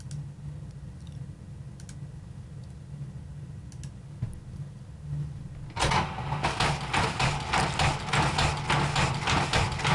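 Epson FastFoto photo scanner feeding a stack of snapshots through its document feeder at 300 DPI, about one print a second: a rapid, even run of clicks, about three or four a second, that starts about five and a half seconds in after near silence.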